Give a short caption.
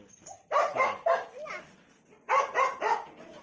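A dog barking in several short bursts.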